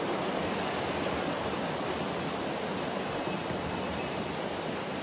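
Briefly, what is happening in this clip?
Mountain river rushing over rocks: a steady, even roar of flowing water.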